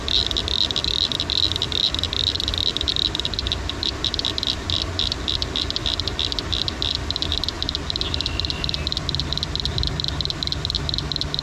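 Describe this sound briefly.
Evening chorus of crickets and frogs.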